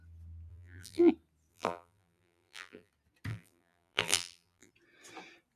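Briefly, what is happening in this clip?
Handling of craft stamping gear on a desk.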